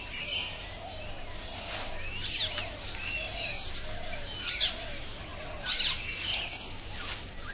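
Rainforest birds chirping: a run of short repeated lower calls through the first half and quick high chirps toward the end, over a steady high-pitched whine.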